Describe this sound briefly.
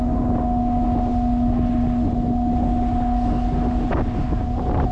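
Wind buffeting the microphone aboard a ship at sea, with frequent short gusts over a steady humming drone from the ship's machinery.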